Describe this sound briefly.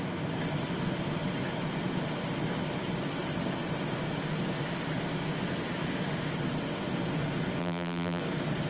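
Siruba industrial overlock sewing machine with a roller puller attachment running continuously, stitching a fabric strip into piping cord: a steady, even mechanical whirr with a low hum.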